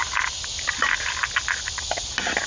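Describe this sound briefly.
A dog eating dry kibble from a metal bowl: irregular crunching and small clicks of the food against the bowl.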